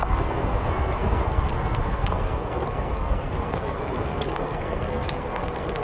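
Wind noise on the microphone during a Onewheel Pint ride: a steady low rumble and hiss, with scattered small clicks throughout.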